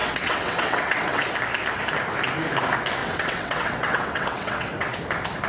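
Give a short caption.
Audience clapping.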